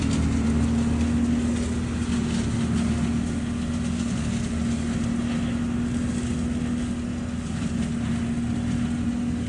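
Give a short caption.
ODB LCT650 leaf vacuum running steadily at working speed: a constant engine and fan drone with a steady hum, while its intake hose sucks up dry leaves from a pile.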